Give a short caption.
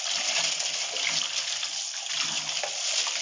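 Tap water running steadily and splashing over a broom of cut plastic-bottle strips and into a plastic basin below as the broom is rinsed clean.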